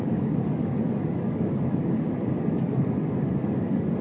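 Airbus A320 cabin noise on approach: the turbofan engines and the rushing airflow heard from a window seat, a steady low rumble with a faint thin tone above it.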